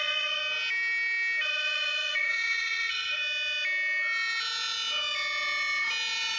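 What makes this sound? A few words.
siren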